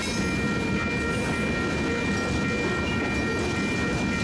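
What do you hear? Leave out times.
Freight train of covered hopper cars rolling steadily past: a continuous rail rumble with the clickety-clack of wheels over the rail joints. A steady high-pitched ringing tone holds above it.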